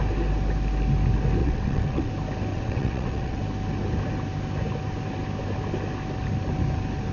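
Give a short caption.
A small outboard motor running steadily on a catamaran, a low even hum with wind and water noise around it.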